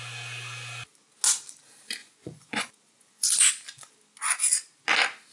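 A 3D printer's fans hum steadily and stop abruptly about half a second in. Then come about eight sharp plastic snaps and clicks, some in quick pairs, as printed support material is broken and clipped off a black 3D-printed coil tunnel.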